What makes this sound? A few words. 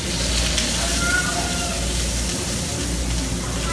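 griddle cooking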